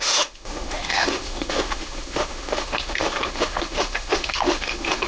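Close-miked biting into and chewing a crisp croffle (croissant waffle) topped with whipped cream and shine muscat grapes: a rapid run of crisp crunches, the loudest about a second in.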